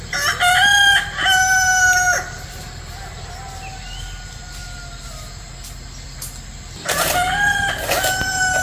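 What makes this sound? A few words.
rooster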